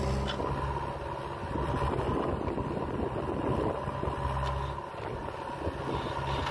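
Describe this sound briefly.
Diesel engines of a JCB 3DX backhoe loader and a Swaraj 744 FE tractor running, the note shifting as the backhoe digs and loads soil.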